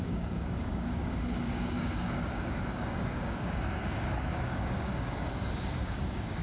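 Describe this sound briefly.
Steady hum of distant city traffic.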